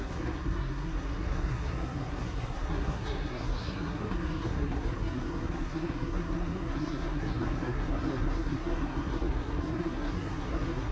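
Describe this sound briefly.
Outdoor city park ambience: a steady low rumble of distant traffic with a constant hum, small clicks of footsteps on stone and a few bird chirps.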